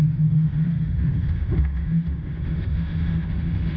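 Steady low rumble of wind buffeting an action camera on a banana boat towed at speed, mixed with the rush of water along the inflatable's sides.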